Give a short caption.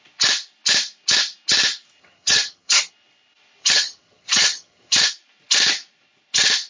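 3D-printed FGC-6FA open-bolt gas blowback airsoft gun firing.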